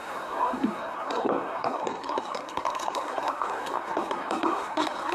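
Spoon clicking and scraping against a bowl while paint is stirred into slime mixture: an uneven run of small sharp clicks, several a second, starting about one and a half seconds in.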